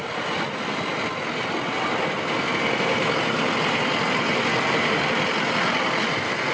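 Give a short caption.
City street traffic noise.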